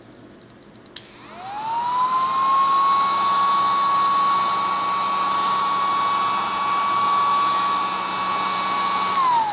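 WaxVac battery-powered ear wax vacuum switched on with a click: its small motor spins up in a rising whine, then runs steadily at one high pitch. Near the end it starts to wind down, the whine falling as it is switched off.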